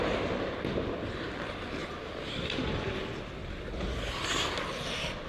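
Ice skates gliding and scraping on the rink, with air rushing over a helmet-mounted microphone. A sharp knock comes right at the start and a smaller one about half a second in.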